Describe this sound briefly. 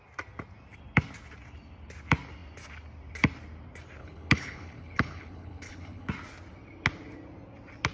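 A basketball shot.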